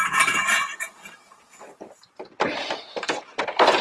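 Steel winch main shaft pushed down into the drum's plastic bushings, giving a short rasping metal-on-plastic squeak in the first second. Then come several short knocks and rustles of handling near the end.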